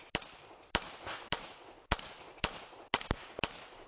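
Springfield Armory XDm 5.25 pistol firing .40 S&W major loads in a quick string, about eight shots. Most come roughly half a second apart, with a faster pair of shots near the end.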